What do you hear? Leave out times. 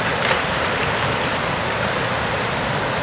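Steady outdoor background noise, an even hiss, with a few faint clicks scattered through it.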